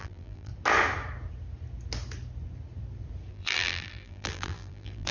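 Silicone pop-it fidget toys slapped down onto a foam board: three sharp slaps, about a second and then three seconds apart, each dying away quickly, followed by a few lighter taps near the end.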